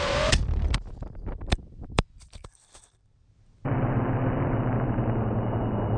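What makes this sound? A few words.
quadcopter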